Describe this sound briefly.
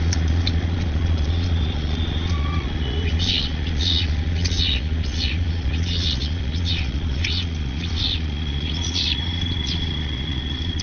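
Outdoor roadside ambience.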